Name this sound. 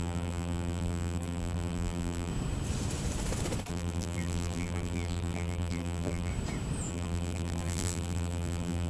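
background rumble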